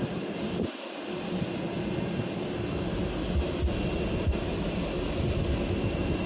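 Jet airliner engines running with a steady rumble and hiss, with a few short low thumps over it.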